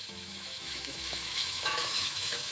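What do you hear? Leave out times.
Shredded chicken, garlic and onion sizzling in hot cooking oil in a stainless steel pot while a metal ladle stirs and scrapes through them, knocking against the pot now and then.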